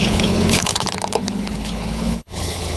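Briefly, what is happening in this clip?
A car tyre rolling onto plastic toy cars and crushing them: repeated cracking, snapping and crunching of plastic over the low rumble of the car moving, broken by abrupt cuts.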